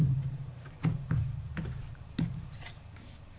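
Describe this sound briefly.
A tarot deck being shuffled by hand.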